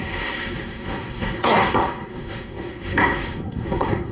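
Dishes clattering on a glass-topped table: one sharp clack about one and a half seconds in and a softer knock a little past three seconds, as a ceramic bowl and plates are handled and set down.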